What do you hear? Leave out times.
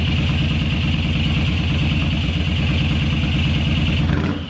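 Knocks and clicks as a motorcycle seat is fitted back in place.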